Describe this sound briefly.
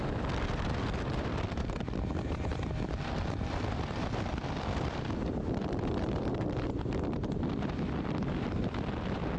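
Honda CRF450RL's single-cylinder four-stroke engine running at speed, its pitch rising and falling with the throttle, under heavy wind buffeting on the microphone.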